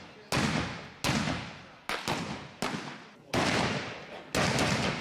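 Black-powder guns fired one after another in a ragged volley: about seven sharp shots at uneven intervals, each ringing out and fading over most of a second.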